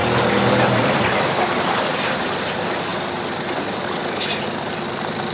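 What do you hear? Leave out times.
Small tiller outboard motor running as the boat moves.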